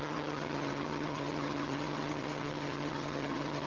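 Steady background hiss with a low, even hum: room tone.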